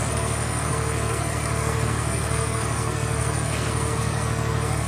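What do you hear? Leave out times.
Towable car-shell baler's hydraulic power unit running with a steady, loud low hum as the grab crane works.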